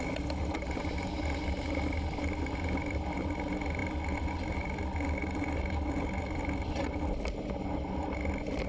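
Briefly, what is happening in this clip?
Wind and road noise picked up by a camera mounted on a mountain bike riding along a road: a steady low rumble with a faint tyre hum, a few sharp knocks from bumps, and traffic on the road.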